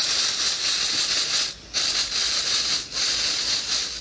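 Two small 'disco' ground firecrackers burning with a steady fizzing hiss and fast crackle. The hiss drops out briefly twice and fades near the end as they burn down.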